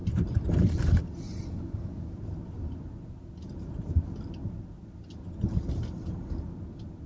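Road and tyre noise heard inside the cabin of a moving Tesla Model Y, an electric car with no engine sound, as a steady low rumble. A brief louder rumble comes about half a second in.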